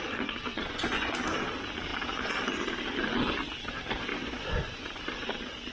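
Mountain bike riding fast down a dirt woodland trail: knobbly tyres rolling over earth and dry fallen leaves, with the bike rattling and frequent small clicks and knocks.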